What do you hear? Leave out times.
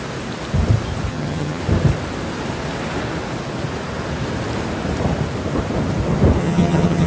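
Thunderstorm: rain falling steadily.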